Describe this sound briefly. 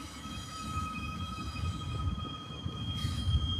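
Double-stack container well cars of a freight train rolling past, their wheels squealing in several high, steady tones that shift pitch now and then, over the low rumble of steel wheels on rail.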